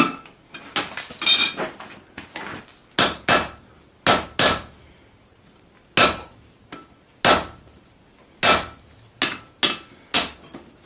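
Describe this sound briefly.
Blacksmith's hand hammer striking red-hot steel on an anvil: blows in irregular groups with pauses between.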